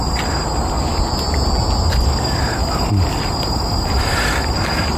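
Insects giving a steady, high-pitched drone on two constant pitches, over a low rumble.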